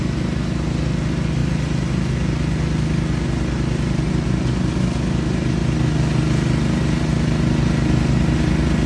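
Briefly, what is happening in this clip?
Simplicity Coronet rear-engine riding mower running steadily while mowing.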